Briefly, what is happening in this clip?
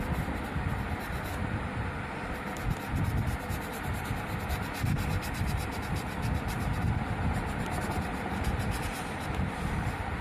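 Broad felt tip of a marker rubbing back and forth on notebook paper while colouring in, over an irregular low rumble.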